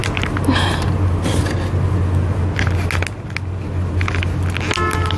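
Hands working a plastic bag and a foam to-go box: scattered clicks and crinkles, a short rustle about a second in, and a brief squeak about five seconds in, over a steady low hum.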